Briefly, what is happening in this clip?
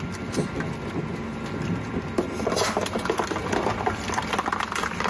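Two-shaft industrial shredder running, its hooked cutter blades crunching and cracking plastic items over the hum of its motor and gearbox.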